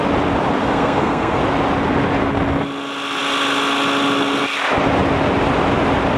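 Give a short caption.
A light aircraft's engine and propeller drone steadily in flight, with a rush of wind noise.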